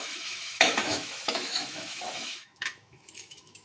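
A metal spatula stirs and scrapes a spice paste sizzling in oil in an aluminium kadai, with a few distinct scraping strokes. The frying stops abruptly about two-thirds of the way through, leaving faint room sound and a single light click.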